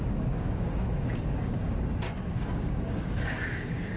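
Chestnuts being stir-fried in hot black quartz sand in an iron wok, turned with a metal spatula: the sand rustles and scrapes, with a couple of sharp clicks of the spatula against the wok and a hissing shush of sand near the end, over a steady low rumble.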